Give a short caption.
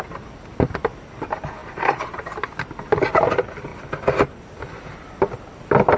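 Paper and cardboard being handled: leaflets and a paper card rustling as they are taken out of cardboard reel boxes, with the boxes knocking and scraping on the tabletop. The sounds come in short, irregular spells of rustling and sharp knocks.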